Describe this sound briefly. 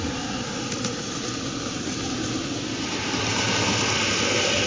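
N-gauge TOMIX model trains running on the track: a steady whirring hiss of motors and wheels, with fine rapid clicking of the wheels over the rails.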